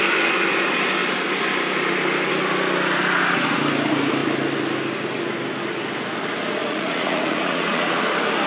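A steady, distant engine drone, with no sudden sounds.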